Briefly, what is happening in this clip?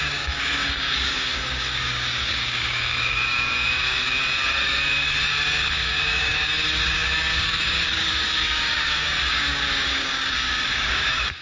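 Go-kart engine heard from on board while lapping, its pitch dropping and climbing again over and over.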